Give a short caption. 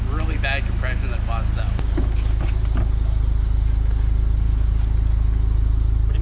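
Car engine running with a steady low rumble under talk.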